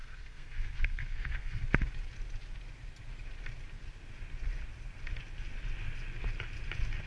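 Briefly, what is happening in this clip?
Mountain bike riding fast down a dirt forest trail: a continuous low rumble of tyres and air on the helmet camera, with many sharp clicks and knocks from the bike rattling over roots and bumps.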